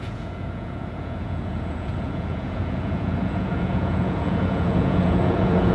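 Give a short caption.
Narrow-gauge diesel-electric locomotives working at full throttle up a long grade as they approach and pass.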